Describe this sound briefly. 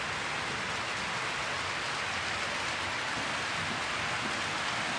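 Several model trains running on the layout's tracks at once: a steady, even hiss of wheels rolling on the rails.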